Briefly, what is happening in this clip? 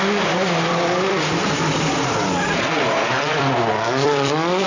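World Rally car's turbocharged engine revving hard, its pitch climbing and dropping repeatedly as the driver works the throttle and gears through tight asphalt corners, with tyres squealing as the car slides.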